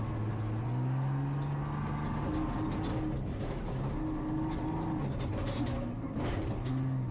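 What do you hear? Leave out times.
Jeep Cherokee prerunner's engine, heard from inside the cab at speed on a dirt road, climbing in pitch and dropping back several times as the driver accelerates and lets off. Frequent sharp knocks and rattles from the truck jolting over the rough ground.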